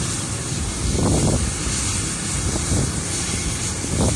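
Rescue helicopter's turbine running on the ground, a steady rushing noise. Twice, about a second in and near the end, brief low buffets of wind hit the microphone.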